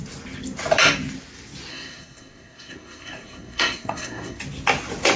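A few light metallic clicks and knocks as parts are handled and seated inside the aluminium casing of a ZF 5HP24A automatic gearbox. The sharpest comes about half a second in, and three more come near the end.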